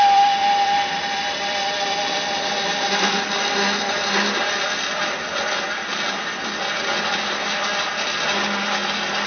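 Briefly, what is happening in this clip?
Band saw cutting a metal pole.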